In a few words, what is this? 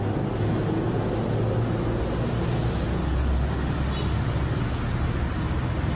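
traffic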